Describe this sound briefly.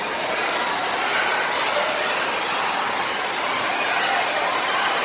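Indoor pool hall ambience: a steady rush of running water under a continuous hubbub of swimmers' voices.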